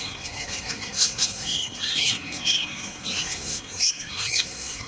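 Many small birds chirping, with short calls that rise and fall in pitch, several each second and overlapping.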